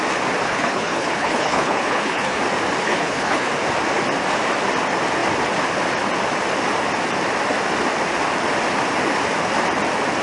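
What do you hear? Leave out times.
Fast mountain river rushing steadily over whitewater rapids, close by and loud.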